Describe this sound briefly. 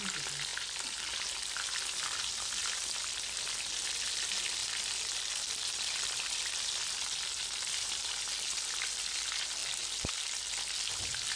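Breaded fish fingers frying in hot oil, a steady sizzle, with a spatula stirring and turning them in the pan.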